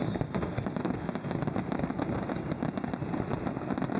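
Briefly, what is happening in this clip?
Fireworks display: many bangs and crackling bursts in quick, irregular succession.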